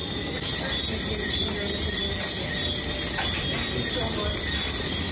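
Fish deep-frying in hot oil, a steady sizzle.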